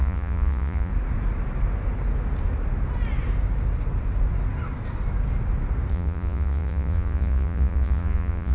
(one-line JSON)
{"title": "the Bund, Shanghai - environmental sounds", "date": "2013-12-02 12:03:00", "description": "sound of the Boat traveling through, Many tourists, In the back of the clock tower chimes, Binaural recordings, Zoom H6+ Soundman OKM II", "latitude": "31.24", "longitude": "121.49", "timezone": "Asia/Shanghai"}